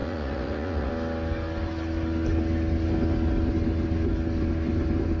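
Small boat's engine running steadily at speed, with the rush of wind and water over the hull; it grows a little louder about two seconds in.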